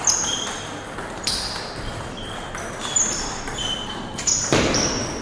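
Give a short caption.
Table tennis rally: a celluloid-type ball ticking off paddles and the table, each hit a sharp click with a brief high ping, irregularly spaced, echoing in a large hall.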